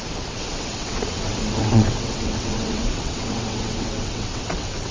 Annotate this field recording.
the nest of european hornets in a tree. recorded with sennheiser ambeo headset for I had no proper mics with me...